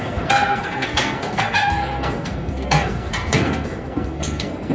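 Indistinct, high-pitched voices calling out in short snatches over a steady low rumble, with a few sharp clicks.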